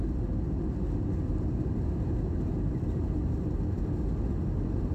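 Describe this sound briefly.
Cabin noise of an Airbus A320ceo rolling on the ground after landing.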